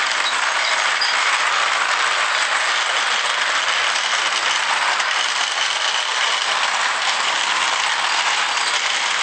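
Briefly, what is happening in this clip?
Lionel O gauge steam freight train running on three-rail track.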